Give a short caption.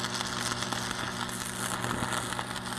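Stick welder arc crackling as electrodes are burned in two welding runs.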